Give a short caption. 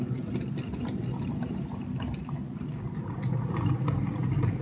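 OO gauge model train running on the track.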